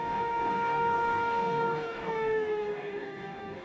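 Bowed strings of a cello quintet holding soft, sustained notes; about two seconds in the main pitch slides slowly downward.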